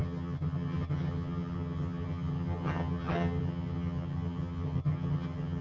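A steady low hum of room tone in a large room, with two brief rustling swishes close together about two and a half seconds in.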